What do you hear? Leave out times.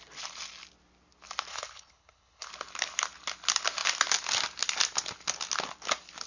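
Foil snack packet of popping candy crinkling as it is torn open, shaken and squeezed to pour the candy out.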